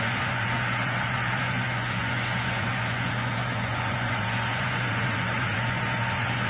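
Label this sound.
tank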